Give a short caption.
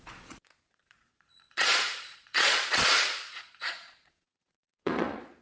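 Hand tools knocking and clacking against a small-engine carburetor body, about half a dozen sharp knocks irregularly spaced, as a float needle stuck in its seat is worked free.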